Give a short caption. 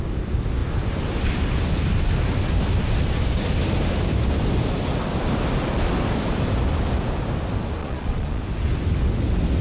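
Surf breaking on a sandy beach, a steady wash of sea noise that swells and eases, with wind rumbling on the microphone.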